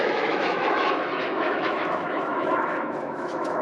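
Rocket motor of a student sounding rocket roaring as it climbs, heard from the ground as a steady rushing noise that eases a little near the end.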